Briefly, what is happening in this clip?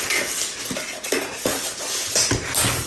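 Long cardboard kit box being opened and handled: cardboard scraping, rubbing and light knocks.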